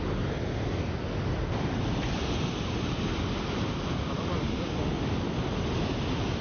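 Steady roar of rushing river water, with some wind buffeting the microphone.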